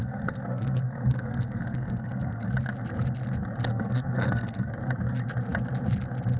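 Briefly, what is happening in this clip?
Bicycle riding along a packed snowy trail: a steady low hum with scattered rattles and knocks.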